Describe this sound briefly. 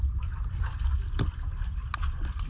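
Water lapping and gurgling against a seawall and oyster-covered piles, with scattered sharp clicks over a steady low rumble.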